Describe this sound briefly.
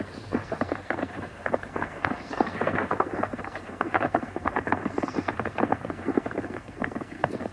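Hoofbeats of several horses galloping, a dense run of overlapping thuds.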